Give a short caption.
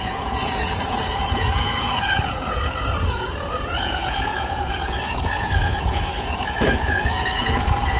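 Element RC Enduro scale crawler's Hobbywing Fusion brushless motor and geared drivetrain whining as it crawls, the pitch rising and falling with the throttle.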